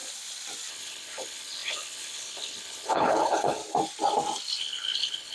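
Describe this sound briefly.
Pancake batter sizzling in a hot frying pan, with a utensil stirring, scraping and clicking against the cookware.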